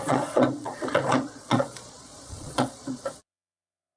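Metal clicks and knocks as the lathe's cross slide feed screw is handled and slid back into the Boxford lathe's cross slide, a few irregular knocks in a row, cutting off suddenly near the end.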